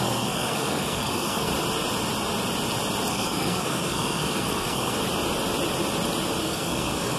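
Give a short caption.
Steady, even rush of falling water, with no breaks or separate sounds.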